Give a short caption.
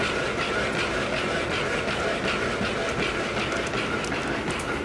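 Boston Dynamics Spot quadruped robot walking.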